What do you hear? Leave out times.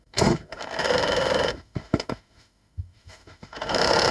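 Juki industrial cover stitch machine with a servo motor stitching a stretch-fabric hem in short runs.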